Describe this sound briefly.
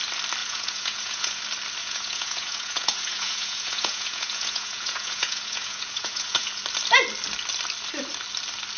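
Coated beef pieces sizzling steadily in hot olive oil in a stainless steel skillet.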